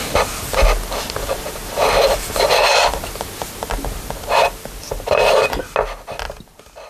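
Metal toothpaste tube scraping and crinkling in the slot of a ceramic key-wind toothpaste squeezer as it is handled, in several short rasping bursts with a few clicks. It fades out about six and a half seconds in.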